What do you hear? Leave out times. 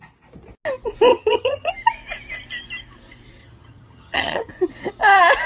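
A puppy barking in short, sharp yaps as it jumps at a balloon.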